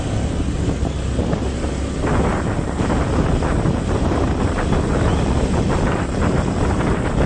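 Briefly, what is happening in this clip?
Street traffic heard from a moving vehicle: a steady rush of road and wind noise on the microphone.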